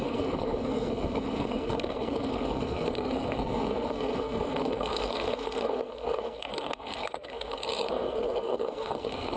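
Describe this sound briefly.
Steady wind rush and rattling from a bike-mounted camera while a mountain bike rides a rough dirt trail, with a few sharp knocks as the bike hits bumps.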